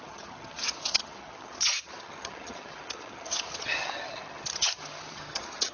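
Masking tape being pulled off the roll and torn into strips: irregular crackling and short ripping sounds, the loudest rip about one and a half seconds in.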